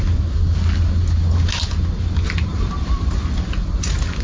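A few scattered crunches and crackles, like footsteps on dry leaves and twigs, over a steady low rumble on the microphone.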